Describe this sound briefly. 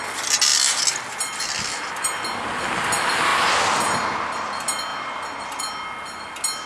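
Level-crossing warning bells ringing in a steady, rapid rhythm while the crossing closes for an approaching train.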